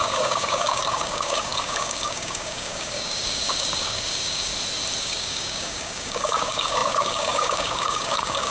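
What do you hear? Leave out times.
Scuba diver breathing through a regulator underwater: a short hissing inhale.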